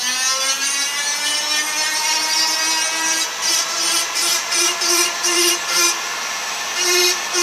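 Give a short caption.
Electric drill motor spinning up and boring into an ash walking-stick shank.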